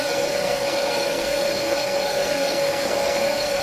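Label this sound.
lathe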